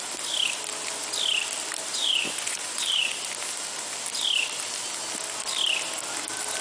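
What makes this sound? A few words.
songbird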